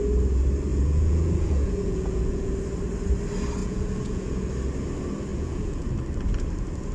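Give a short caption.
Car interior while driving.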